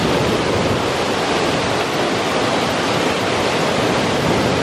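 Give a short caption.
Creek water rushing through a small rocky cascade between boulders, a steady whitewater rush.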